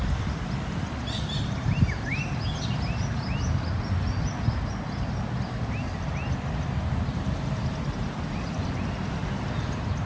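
Small birds chirping in short, curved calls every second or so, over a low steady rumble.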